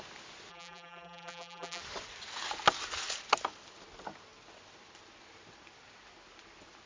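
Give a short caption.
An old wooden door being pulled open.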